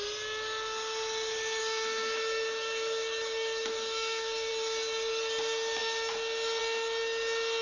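Cordless handheld vacuum cleaner's motor whine, rising in pitch just at the start and then holding a steady high note while the nozzle sucks fine resin and plywood dust off a belt sander. A few faint ticks sound over the whine.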